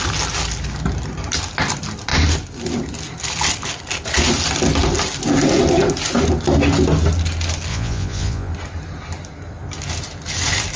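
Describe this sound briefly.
Clear plastic bags around LED spotlights crinkling as the lights are handled and laid on a table.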